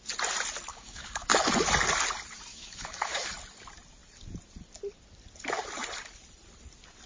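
A hand splashing and sloshing the water at the shallow edge of a pond, in four separate bursts, the loudest about one and a half seconds in.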